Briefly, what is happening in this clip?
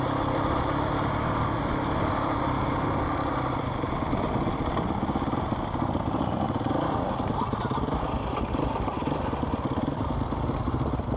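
Enduro motorcycle engine running steadily as the bike rides along a rough dirt trail, heard close up from a camera mounted on the bike itself.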